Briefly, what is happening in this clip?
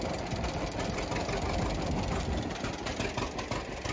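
1939 John Deere Model A two-cylinder tractor engine running with a rapid popping beat of firing strokes.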